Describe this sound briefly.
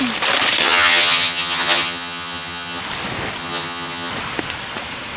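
Knocks and clatters of a plastic basket being lifted and set down on a platform of wooden slats.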